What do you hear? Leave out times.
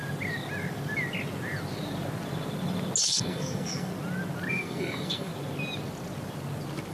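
House sparrows calling.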